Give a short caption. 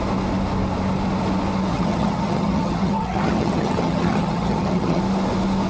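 Engine and road noise of a car cruising on a highway, heard from inside the cabin.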